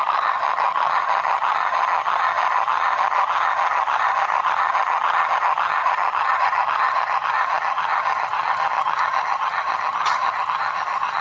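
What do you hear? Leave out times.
Model steam locomotive's sound system chuffing steadily as the train runs, slowly fading as it moves away.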